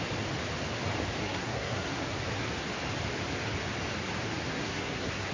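Steady rushing of water from a waterfall, an even hiss with no break or change.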